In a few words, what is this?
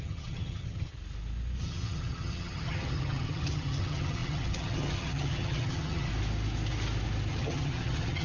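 truck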